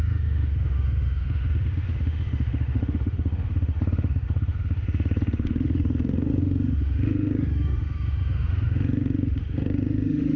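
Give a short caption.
Motorcycle engine running steadily while riding over a rough, loose-stone road, with clattering from the bike over the stones.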